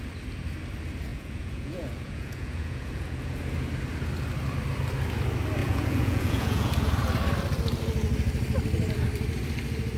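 Low outdoor rumble of a road vehicle's engine, growing louder over several seconds, with a faint steady tone in the last couple of seconds.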